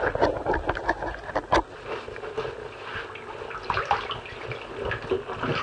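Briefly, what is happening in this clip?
Bathwater sloshing and splashing in irregular swishes as a clothed body and wet padded jacket move about in a filled tub.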